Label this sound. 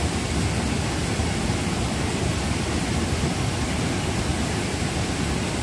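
stream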